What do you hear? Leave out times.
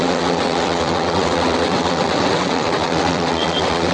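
Heavy road-paving machinery running.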